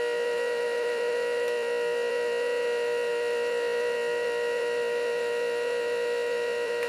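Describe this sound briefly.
Creality USB-rechargeable filament vacuum pump running on the valve of a vacuum storage bag, a steady electric hum, drawing the air out as the bag shrinks around the filament spool.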